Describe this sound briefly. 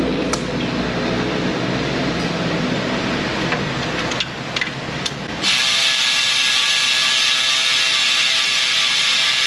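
Milwaukee cordless electric ratchet spinning loosened exhaust manifold bolts out.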